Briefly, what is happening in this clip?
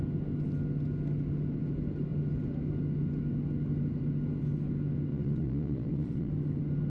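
Cabin noise of a Boeing 737-800 rolling out and turning off the runway after landing.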